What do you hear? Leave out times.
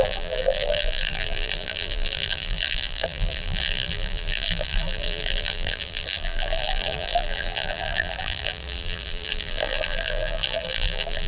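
Underwater sound picked up by a GoPro in its waterproof housing: muffled water movement with a steady low rumble and many small crackling clicks.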